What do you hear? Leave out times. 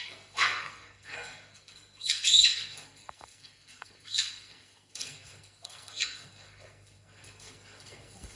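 Pet parrots squawking.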